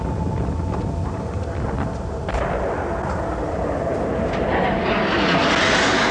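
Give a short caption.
Low, steady engine rumble with a constant hum inside a military troop transport.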